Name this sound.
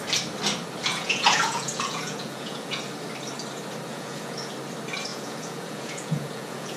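water tap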